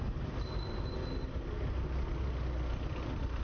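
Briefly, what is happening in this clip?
Steady rush of road traffic noise and wind on the microphone of a moving bicycle, loud and unbroken.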